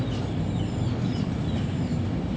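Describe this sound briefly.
Outdoor ambience at a pond bank: a steady low rumble.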